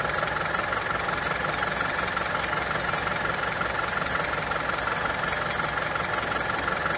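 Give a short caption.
New Holland TC57 combine harvester running steadily.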